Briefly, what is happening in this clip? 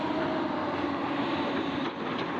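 Komatsu PC200 excavator's diesel engine working steadily under load with a constant hum, while its bucket scoops broken rock from shallow water, stones knocking and scraping against the steel.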